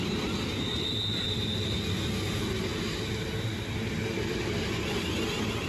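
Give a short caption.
A Class 350 Desiro electric multiple unit accelerating out of the platform past the listener. Its wheels and bogies rumble steadily on the rails, under a repeated rising electric whine from the traction equipment.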